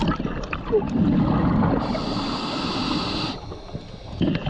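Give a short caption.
Underwater breathing through a scuba regulator, heard from the diver's own camera.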